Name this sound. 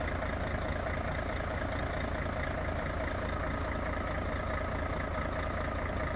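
truck engine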